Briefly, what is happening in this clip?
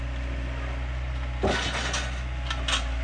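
A diesel engine running steadily, with a wavering whine over it and a few knocks and clatters.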